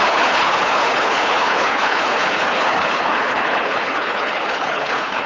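Audience applauding, dense and steady clapping that slowly dies down near the end.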